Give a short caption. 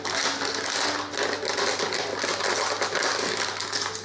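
Paper envelope being handled and opened by hand: continuous rapid crinkling with many small ticks.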